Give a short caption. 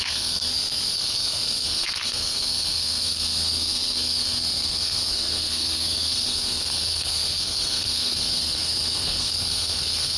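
Insects droning in a steady, high-pitched chorus.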